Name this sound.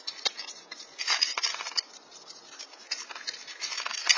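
raccoon eating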